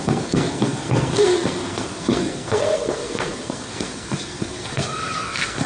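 A toddler's quick, uneven footsteps in shoes on a hard polished floor, sharp little clicks that come thickly at first and then thin out.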